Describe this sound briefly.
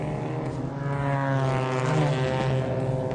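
TCR touring cars, a Cupra León and a Hyundai Veloster N among them, driving slowly past one after another, their turbocharged four-cylinder engines revving, each car's note rising and falling as it goes by.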